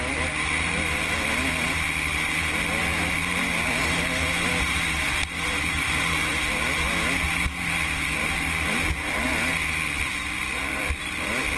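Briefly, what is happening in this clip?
Off-road motorcycle engine running hard on the throttle, heard from on board, its pitch rising and falling as the rider works the throttle, with a few brief dips.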